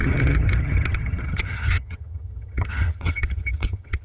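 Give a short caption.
Snowmobile engine idling steadily.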